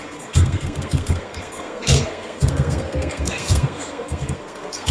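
Typing on a computer keyboard: clusters of quick keystrokes separated by short pauses.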